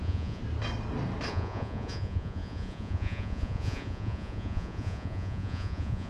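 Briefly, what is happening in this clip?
A train rolling past on the BNSF main line, its wheels giving a steady low rumble with irregular clicks over the rail and short high wheel squeals now and then.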